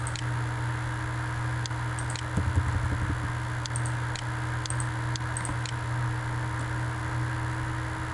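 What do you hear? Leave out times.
Scattered computer keyboard and mouse clicks as dimension values are typed in, over a steady low electrical-sounding hum.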